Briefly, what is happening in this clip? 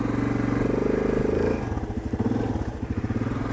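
Yamaha Grizzly ATV's single-cylinder four-stroke engine running at low revs.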